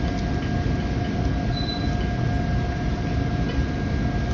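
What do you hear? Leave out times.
Steady hum of running medical equipment.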